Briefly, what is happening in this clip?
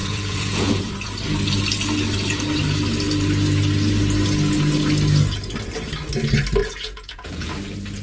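Samsung WF8750LSW1 front-load washer draining: the drain pump runs with a steady hum while water rushes through the drain hose.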